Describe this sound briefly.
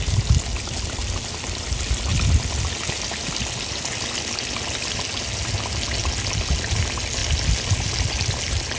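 Breaded catfish fillets deep-frying in hot oil.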